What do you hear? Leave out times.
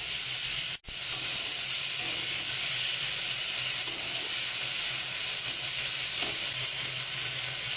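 Ginger and green chilli paste frying with tomatoes and spices in hot oil in a kadai, stirred with a wooden spatula: a steady loud sizzle.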